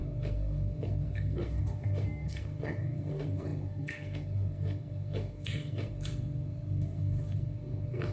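A person eating by hand: chewing with mouth smacks, and soft tearing and clicking as grilled chicken and flatbread are pulled apart, in many short scattered sounds over a steady low hum.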